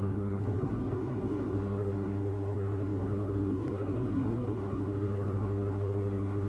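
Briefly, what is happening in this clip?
The engines and propellers of a Diamond DA42 twin running steadily in flight: an even, unchanging hum with several fixed low tones.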